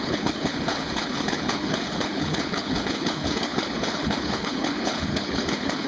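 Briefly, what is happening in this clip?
A group of marching snare drums played with sticks in a fast, unbroken cadence of dense strokes, close to a continuous roll.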